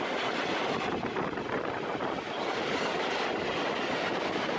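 Ore gondola wagons of a freight train rolling past close by at high speed: a steady loud rumble of steel wheels on the rail, with rapid clatter of wheels over the rail joints.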